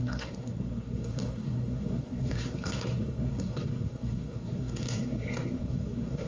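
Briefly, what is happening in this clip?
Spatula scooping braised eggplant in sauce from a metal pan into a plastic bowl: faint scrapes, wet squelches and clicks.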